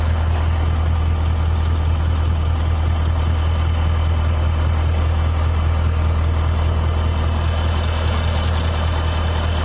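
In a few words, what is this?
truck engine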